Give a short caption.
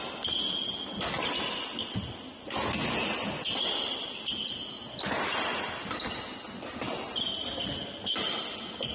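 Badminton doubles rally.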